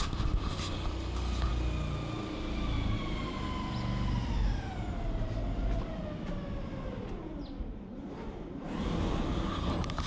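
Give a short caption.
A passing engine.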